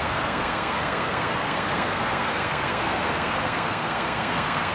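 Steady rushing of a creek's flowing water, an even hiss with no breaks, which thins slightly just before the end.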